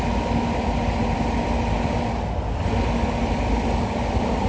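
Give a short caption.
Diesel engines of large trucks idling and running slowly as they move in a queue and turn in.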